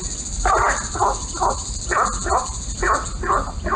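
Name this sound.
frogs and insects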